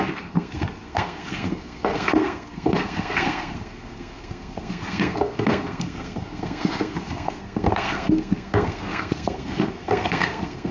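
A metal spoon stirring broccoli and cauliflower florets through a mayonnaise and sour-cream dressing in a large plastic tub, making irregular clicks and scrapes against the tub's side and bottom.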